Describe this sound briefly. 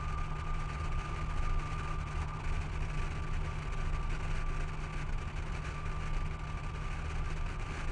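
2014 Toyota Tundra's 4.6-litre V8 cruising at steady highway speed through a stainless straight-pipe exhaust that replaces the stock muffler, with a steady drone and an even rush of wind and road noise.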